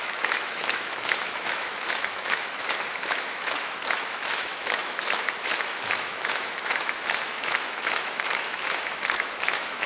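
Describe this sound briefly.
Audience applauding as the last chord dies away.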